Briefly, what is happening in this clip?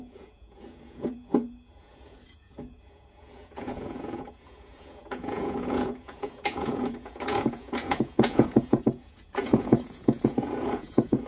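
Steel transmission parts clinking and scraping in irregular bursts inside a 4L80E automatic transmission case as a part is worked back and forth by hand to line its splines up with the 2nd-gear clutch plates.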